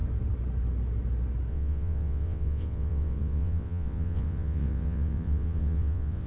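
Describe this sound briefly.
A car being driven.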